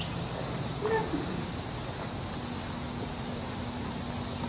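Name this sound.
plastic tarp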